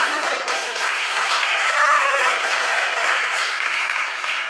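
Audience applauding, with a couple of voices calling out over it; the applause dies away near the end.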